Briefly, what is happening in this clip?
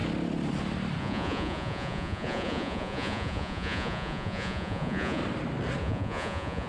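Sport quad and dirt bike engines running as the group rides, with steady low wind rumble on the microphone.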